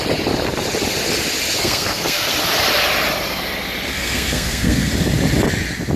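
Road traffic passing, a double-decker bus among it, with gusty wind buffeting the microphone. A hiss swells and fades near the middle, and a heavier rumble comes about four and a half seconds in.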